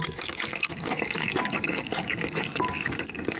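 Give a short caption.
Close-miked wet eating sounds: chewing, smacking and slurping of pork-and-rice soup and a soft dumpling, with small spoon clicks against the bowl.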